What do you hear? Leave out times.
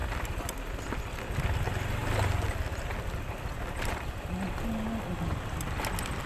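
Motorcycle engine running at low speed as it rolls slowly over a gravel road, a steady low hum with scattered sharp clicks from the loose stones.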